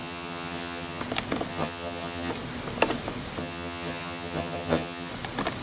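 Scattered light clicks and taps from small plastic Littlest Pet Shop figures being handled and moved by hand, over a steady background hiss.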